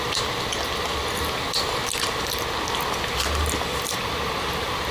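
Close-miked chewing of a green grape: soft, wet mouth sounds of biting and chewing, with a handful of sharp, irregularly spaced clicks.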